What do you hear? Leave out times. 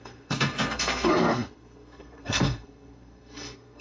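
Kitchenware being handled: a quick run of about ten light clicks.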